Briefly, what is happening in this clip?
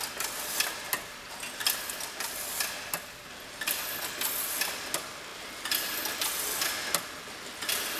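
Crimped wire mesh weaving machine running, its loom mechanism clattering in a steady, even rhythm of sharp metallic clacks as it weaves wire screen mesh.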